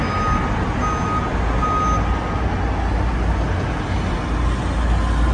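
Vehicle reversing alarm beeping three times at an even pace, one beep a little under every second, then stopping, over a steady low engine rumble.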